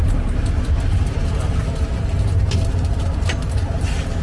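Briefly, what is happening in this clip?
Steady low rumble of street traffic.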